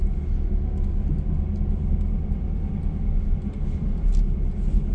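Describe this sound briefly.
2021 GMC Sierra X31 pickup running in deep sand: a steady low engine and drivetrain rumble.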